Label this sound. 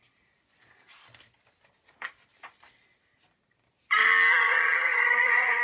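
girl's voice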